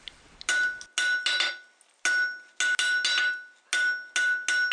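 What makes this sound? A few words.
hammer on anvil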